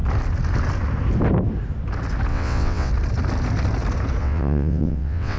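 Downhill mountain bike tyres rolling fast over a dirt and gravel trail, with heavy wind rumble on the microphone and knocks from the bike over bumps.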